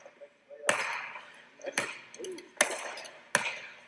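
Basketball dribbled on an indoor court floor: four bounces roughly a second apart, each echoing in the gym.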